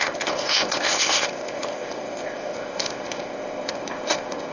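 Small clicks and rattles of a motorcycle radiator being unplugged and handled, a dense cluster in the first second and a half, then scattered light clicks with one sharper click about four seconds in.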